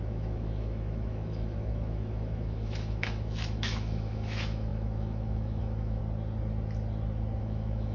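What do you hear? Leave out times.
A cat eating wet food from a ceramic bowl on the floor.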